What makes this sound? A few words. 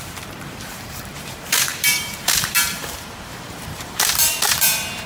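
airsoft rifle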